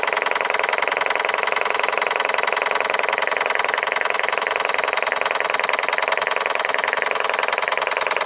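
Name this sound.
compressed-air motor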